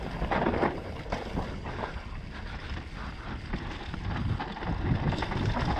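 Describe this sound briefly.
Mountain bike descending a dirt singletrack at speed: wind rushing over the microphone, tyres rolling over dirt and loose stones, and frequent knocks and rattles from the bike over bumps.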